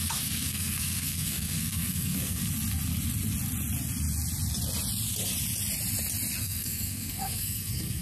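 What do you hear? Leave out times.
Sliced onions sizzling as they fry in oil in a steel wok, stirred with a metal spatula, with occasional short clicks. The onions are being fried until reddish-brown.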